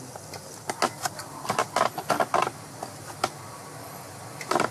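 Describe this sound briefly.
Scattered sharp clicks and knocks, about a dozen, some in quick clusters, over a faint low hum: handling noise from fingers on a handheld phone while filming.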